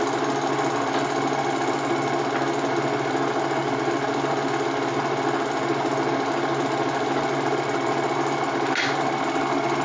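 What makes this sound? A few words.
film projector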